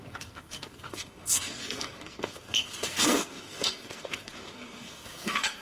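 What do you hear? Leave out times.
Household handling sounds as a refrigerator is opened and a beer bottle and glass are taken out and carried: scattered knocks, clinks and clicks.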